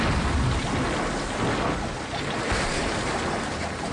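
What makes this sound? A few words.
explosion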